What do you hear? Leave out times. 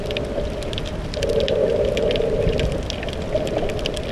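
Underwater ambience heard through a GoPro's waterproof housing: a steady muffled rush of water with many faint scattered crackles and clicks.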